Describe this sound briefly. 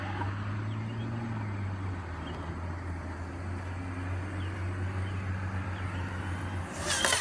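Compressed air rushing through a dryer vent duct from an air-driven spinning-ball duct cleaning tool, blowing lint out of the vent, with a wavering whine over the rush.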